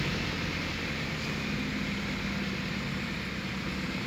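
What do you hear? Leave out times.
A vehicle's engine running steadily while driving along the road, with tyre and road noise.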